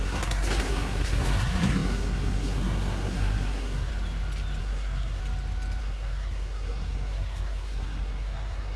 Fongshan, Kaohsiung - Beside the railroad